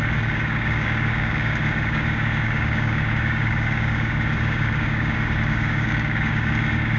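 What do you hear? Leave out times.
The Velocity Twin's two DeltaHawk DHK180A jet-fuel diesel aircraft engines running at low power on the ground.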